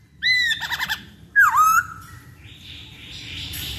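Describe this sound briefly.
Black-throated laughingthrush singing.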